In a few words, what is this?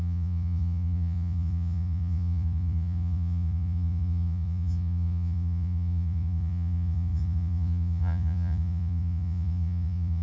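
excavator engine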